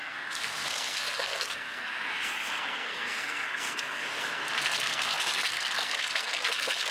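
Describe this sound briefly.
Water poured into a plastic bait box over a bed of casters, splashing and trickling.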